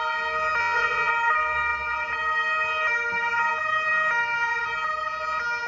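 Two-tone siren of a Carabinieri patrol car, alternating steadily between a high and a low note about every three-quarters of a second.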